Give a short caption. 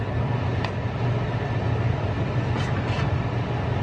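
Stir-frying pasta in a wok on a gas stove.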